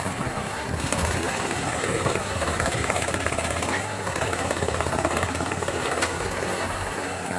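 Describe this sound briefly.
Diesel engine of a Sherpa 100 mini skid steer running steadily under working load as the machine drives and works its loader bucket, with a faint whine that wavers up and down in pitch.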